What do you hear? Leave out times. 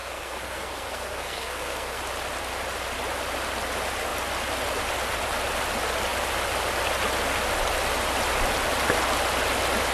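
Rushing water of a shallow braided river, a steady hiss that swells slowly and fades away.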